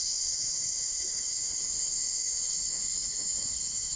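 Steady, high-pitched chorus of insects, unbroken and even.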